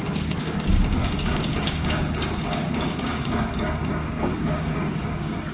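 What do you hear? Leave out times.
Irregular small metal clicks and taps as a fastener is worked by hand at a bracket under a metal frame.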